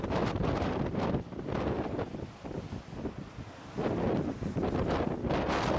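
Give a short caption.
Strong, gusting wind buffeting the microphone in uneven blasts with brief lulls, over rough storm sea surging against a rocky shore.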